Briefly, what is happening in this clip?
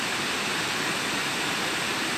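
Large waterfall on the Genesee River rushing steadily: an even, unbroken wash of falling water.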